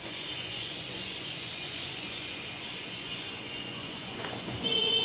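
Steady hissing street and shop background noise; about four and a half seconds in, a passing vehicle sounds its horn, a loud held tone that is the loudest thing here.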